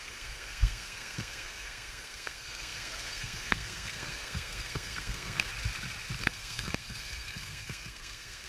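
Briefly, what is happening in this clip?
Cautley Spout waterfall rushing close by in a steady hiss.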